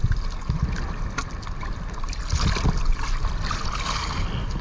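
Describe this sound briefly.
Sea water sloshing and gurgling around a camera bobbing at the surface, with a few sudden knocks.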